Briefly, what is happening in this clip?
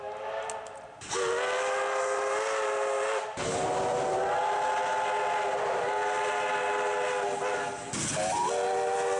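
Victorian Railways steam locomotive's multi-note chime whistle sounding a long series of blasts.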